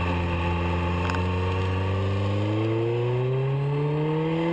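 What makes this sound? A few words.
motorcycle engine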